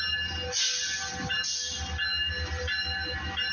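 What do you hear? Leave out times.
Metrolink F125 diesel-electric passenger locomotive running close by.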